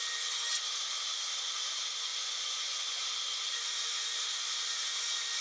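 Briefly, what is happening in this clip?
Sawmill band saw cutting lengthwise through a teak log, a steady high hiss of the blade in the wood. A few short knocks come through it.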